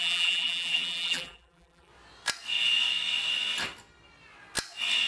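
Homemade electric hoist with a 1/2 hp motor run in three short bursts of about a second and a half each, whining steadily while it turns the cable drum. Each burst starts with a sharp click as the solenoid pulls the motorcycle hub-brake lever to free the drum, and stops abruptly.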